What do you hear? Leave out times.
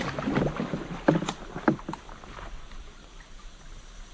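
Kayak paddle strokes splashing and dripping in the river, with knocks of the paddle against the hull.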